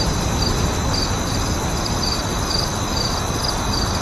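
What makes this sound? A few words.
cricket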